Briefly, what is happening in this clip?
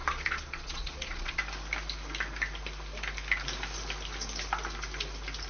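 Chicken thigh pieces in a flour-and-egg coating deep-frying in oil, crackling with many small pops.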